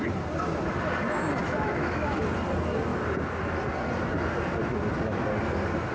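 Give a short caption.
Crowd chatter: many voices talking at once in a large audience, with no single voice standing out.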